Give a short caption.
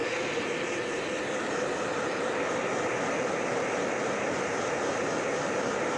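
Electric blow dryer running steadily, a loud rushing of air over a constant motor hum, drying a freshly bathed dog's coat.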